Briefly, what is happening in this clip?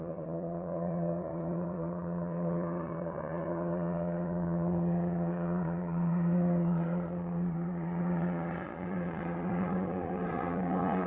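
Fixed-wing aircraft flying over, a steady engine drone that grows gradually louder as it comes nearer.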